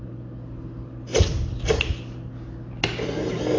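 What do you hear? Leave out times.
Scale model tank's autoloader mechanism cycling.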